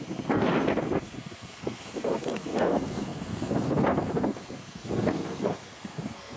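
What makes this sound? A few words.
wind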